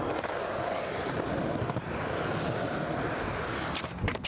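Stunt scooter wheels rolling on rough concrete, a steady grinding rumble. A few sharp clacks come from the wheels and deck striking the ground, loudest as a pair near the end.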